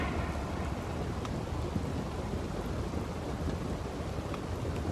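Light rain falling: a faint, even hiss with a few scattered drop ticks.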